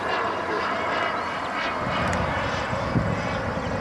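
Turbine engine of a radio-controlled model de Havilland Vampire jet flying overhead: a steady jet hiss and whine. A low rumble joins about halfway through.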